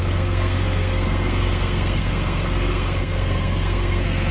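Vehicle engine running steadily under way, with a low, even hum, heard from inside the moving vehicle. There is a brief dip about three seconds in.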